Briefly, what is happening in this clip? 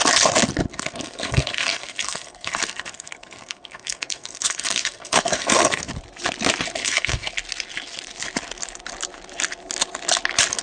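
Plastic trading-card pack wrappers and box packaging being torn open and crinkled, in irregular rustling bursts.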